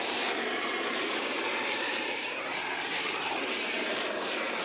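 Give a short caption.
Propane roofing torch burning steadily as its flame heats torch-on bitumen roofing felt, a continuous rush of flame with no breaks.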